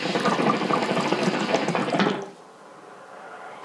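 Water bubbling in a Venture hookah's glass base as smoke is drawn through the hose, a steady, crackly bubbling. The submerged downstem has no diffuser, which gives heavier bubbling. The bubbling stops about two and a half seconds in, leaving a faint hiss.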